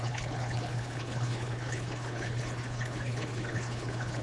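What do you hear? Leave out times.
Aquarium filtration running: water trickling and splashing with small bubbly ticks, over a steady low pump hum.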